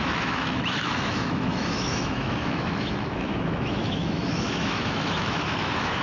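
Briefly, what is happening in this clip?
RC truck with a brushless motor and ESC driving on asphalt: its motor whines in short rising and falling glides with the throttle over the rush of its tyres.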